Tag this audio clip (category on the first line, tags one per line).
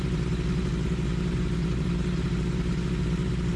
Sound effects > Other mechanisms, engines, machines
Supersport
Ducati
Motorcycle